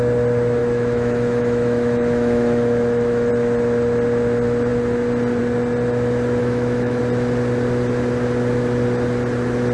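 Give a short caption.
Electric motor and propeller of an E-flite Cessna 150 RC plane running at steady cruise throttle.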